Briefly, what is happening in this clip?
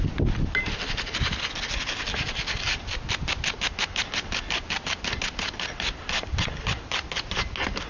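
Wire brush scrubbing ash and forge scale off forged railroad-spike bottle openers on an anvil, in quick, even back-and-forth strokes, with a few sharp clanks of the steel pieces against the anvil.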